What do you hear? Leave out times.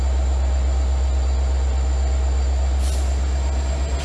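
Diesel locomotive engine of an EMD SD90MAC (SD9043MAC) running with a heavy, steady rumble as the coal train rolls slowly past.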